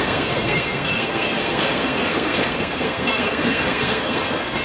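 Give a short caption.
Circus train's passenger cars rolling steadily through a road grade crossing, wheels running on the rails.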